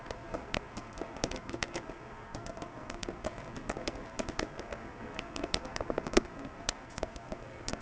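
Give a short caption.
Typing on a computer keyboard: a fast, irregular run of key clicks as a sentence is typed.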